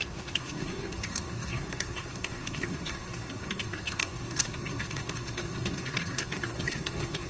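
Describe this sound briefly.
Badgers eating: a steady scatter of quick, irregular crunching clicks of chewing and snuffling at food, with a few sharper cracks, over a faint steady low hum.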